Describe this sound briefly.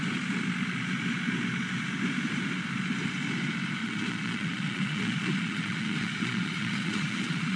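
John Deere 5320 tractor and hay baler working across the field, heard from a distance as a steady mechanical drone with no change in pace.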